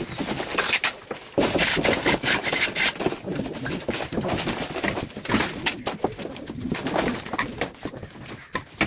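Hand plastering of a concrete ceiling: a run of short scrapes and knocks from trowels and a wooden float working cement mortar. A bird is cooing in the background.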